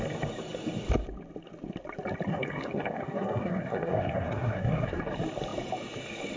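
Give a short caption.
Underwater sound picked up by a GoPro 7: a steady rush and bubbling of water.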